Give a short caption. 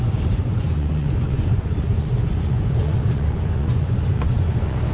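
Motorbikes and scooters crawling in a traffic jam, a steady low engine rumble with no distinct events.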